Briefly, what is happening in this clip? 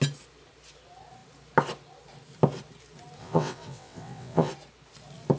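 A large knife chopping a block of processed meat on a wooden cutting board.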